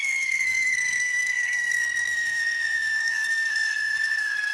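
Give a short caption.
A whistling firework in an Italian ground firework battery gives one long, loud, shrill whistle that slowly falls in pitch.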